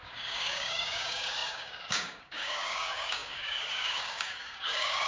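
Battery-powered electric RC off-road truck running on throttle: a steady whine from its electric motor and gearing, with a few sharp clicks. It cuts out briefly about two and a half seconds in, then comes straight back on.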